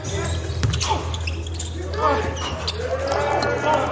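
Basketball bouncing on a hardwood court, a few separate strikes, with players' voices calling out on the court over a steady low arena hum.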